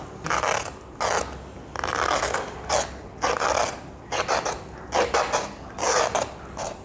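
Hand vegetable peeler scraping the skin off a bottle gourd, about a dozen short scraping strokes at an uneven pace.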